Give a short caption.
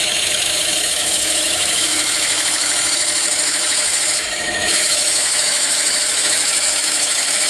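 A pillar drill boring a 25 mm hole into a square wooden blank. The motor runs up.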